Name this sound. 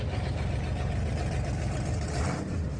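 car engine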